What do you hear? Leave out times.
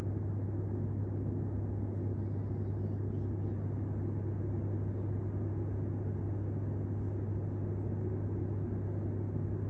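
Steady drone inside a passenger plane's cabin in flight: engine and airflow noise with a strong low hum that never changes.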